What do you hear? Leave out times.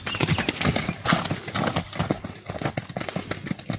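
Hoofbeats of barefoot horses moving over wet ground.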